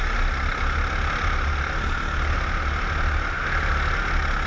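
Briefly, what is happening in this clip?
Racing kart engine running hard at speed, heard from an onboard helmet camera, with wind buffeting the microphone in a low rumble.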